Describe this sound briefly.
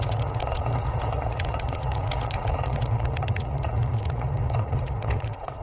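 Rain ticking and pattering on a handlebar-mounted GoPro Hero 4's waterproof housing, many small clicks throughout. Under it runs a steady muffled rumble of a bicycle rolling through the wet.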